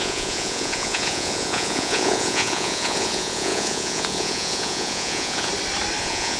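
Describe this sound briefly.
A Permobil F3 power wheelchair rolling down a dirt-and-gravel trail and onto pavement.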